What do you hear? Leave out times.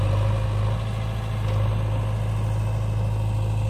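Diesel engines of a JCB 3DX backhoe loader and farm tractors running: a steady, loud low drone.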